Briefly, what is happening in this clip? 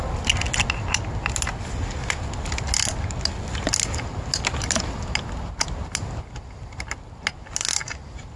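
Irregular metallic clicks and clinks from a hand ratchet and steel bolts as the handlebar mount bolts are fitted and tightened, some clicks coming in quick runs. A steady low rumble runs underneath.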